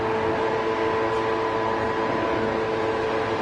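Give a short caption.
JNR 185 series electric train running, heard from inside the motor car: the MT54 traction motors and their gearing give a steady multi-tone whine over the rumble of the wheels on the rails. The pitch holds level throughout, as at a constant speed.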